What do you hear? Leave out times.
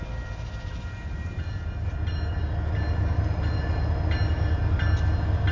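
Approaching Union Pacific freight, led by an ES44AC diesel-electric locomotive with more units behind, rumbling louder as it nears, with a repeated high ringing over the rumble.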